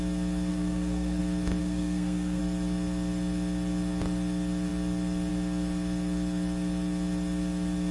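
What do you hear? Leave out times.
Steady electrical mains hum with a faint hiss and a few faint scattered clicks: the noise floor of a silent archival film transfer, with no original sound.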